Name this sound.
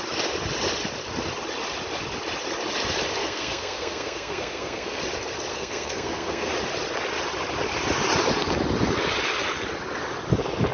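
sea waves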